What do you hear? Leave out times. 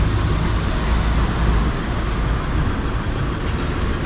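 Busy street ambience: steady traffic rumble from cars on the road alongside.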